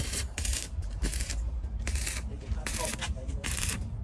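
Repeated scraping strokes, irregular at about two a second, each lasting a fraction of a second, over a low rumble.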